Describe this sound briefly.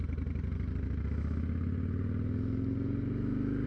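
Harley-Davidson Night Train's V-twin engine pulling away and accelerating through the gears, its pitch climbing and dropping back several times with the shifts.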